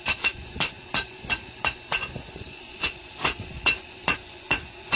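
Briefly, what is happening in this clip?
Hand hammer striking a red-hot steel bar on a steel-rail anvil, forging a cold chisel.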